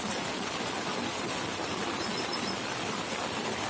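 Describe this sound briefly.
Steady rain falling: an even, continuous hiss.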